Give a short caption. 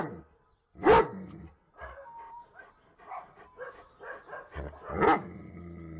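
German Shepherd dog barking.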